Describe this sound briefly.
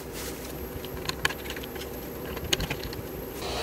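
A few faint clicks of a screwdriver working a screw terminal.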